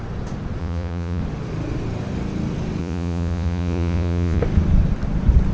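Steady low rumble of street traffic, with wind buffeting the microphone, and a few faint knocks near the end.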